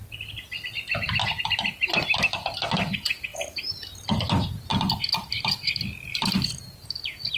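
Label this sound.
handling noise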